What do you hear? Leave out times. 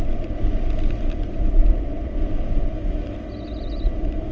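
Tropical-storm wind buffeting the nest-box camera's microphone: a steady low rumble that swells and dips with the gusts, with an even hiss of rain over it.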